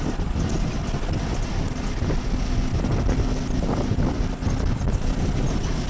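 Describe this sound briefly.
Steady, loud rush of wind buffeting the microphone over the rumble of a moving vehicle, filmed from its window while it travels.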